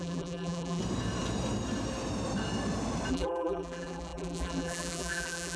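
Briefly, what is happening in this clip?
Norfolk Southern diesel locomotive sounding its horn in short blasts.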